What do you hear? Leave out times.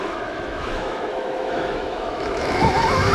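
Dirt bike ridden over a forest trail.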